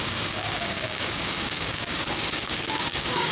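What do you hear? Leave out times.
Hot ground chilli-coconut masala sizzling in a nonstick kadai as chopped spring onion greens are tipped in on top.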